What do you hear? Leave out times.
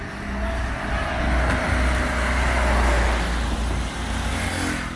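Road traffic: a car passing close by.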